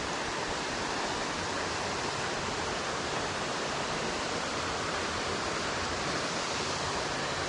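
Steady rush of a waterfall pouring into a creek pool, an even, unbroken noise.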